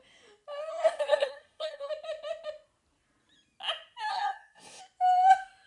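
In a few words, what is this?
laughter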